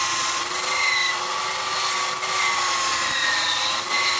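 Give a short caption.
Electric drill running a sanding disc at steady high speed, with a whine. Its pitch dips briefly again and again as a wooden stick is pressed against the disc and sanded to a point, loading the motor.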